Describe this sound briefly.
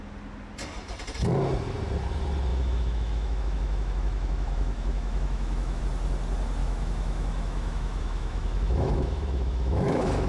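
Mercedes E63 AMG twin-turbo V8 heard at the exhaust tips.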